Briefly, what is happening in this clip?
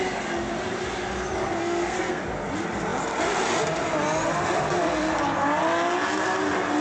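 Drift car's engine revving up and down as the car slides sideways with its rear tyres spinning and smoking, over a steady hiss of tyre noise.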